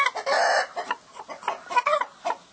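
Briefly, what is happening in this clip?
Chickens clucking: a few short calls.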